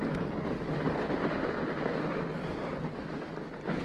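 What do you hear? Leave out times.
Fat bike being ridden: a steady rolling and rumbling noise from the wide tyres on the trail, with many rattles and clicks from the bike over bumps, and wind on the microphone.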